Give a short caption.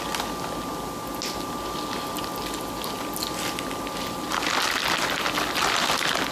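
People eating a seafood boil of crab legs, crawfish and shrimp.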